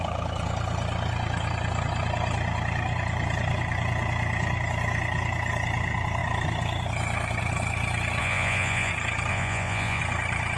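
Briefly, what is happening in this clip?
Eicher 485 tractor's three-cylinder diesel engine running steadily under load while it pulls a rotavator through dry soil.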